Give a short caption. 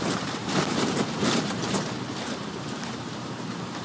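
Cabin noise inside an MCI D4500CL coach bus at road speed: the steady low rumble of engine and tyres.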